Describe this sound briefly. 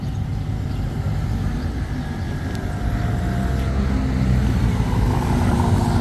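Road traffic.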